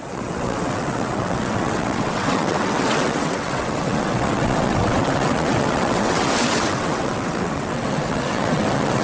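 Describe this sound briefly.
Ocean waves breaking and washing over the shore: a continuous rush of surf that swells and eases.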